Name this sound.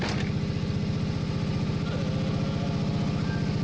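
boat engine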